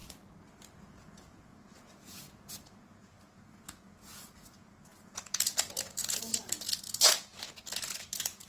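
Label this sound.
foil wrapper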